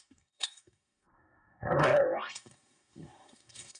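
A glass soda bottle clinks lightly twice, then about two seconds in comes a loud, short vocal outburst, followed by a quiet murmur near the end.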